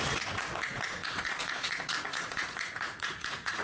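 A small group applauding: separate hand claps, several a second and uneven, rather than a dense roar of applause.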